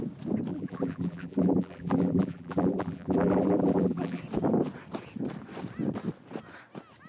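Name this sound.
footsteps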